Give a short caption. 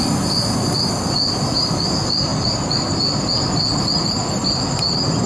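Chorus of rainforest insects calling.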